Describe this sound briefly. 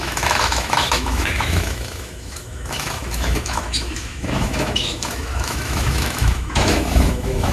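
Gouldian finches calling softly, with irregular light clicks and rustles from the birds moving about.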